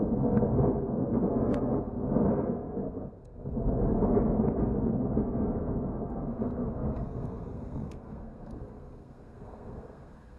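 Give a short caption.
Fuego volcano's explosive ash eruption.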